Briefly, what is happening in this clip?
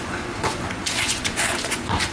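Basketball bouncing on a concrete driveway as a player dribbles: a few irregular thuds.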